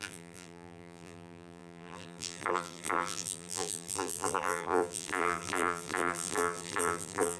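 Stone roller (batta) worked back and forth on a flat grinding stone (sil), crushing peeled garlic, onion and ginger into masala paste. After a few faint clicks, regular grinding strokes start about two and a half seconds in, about two a second.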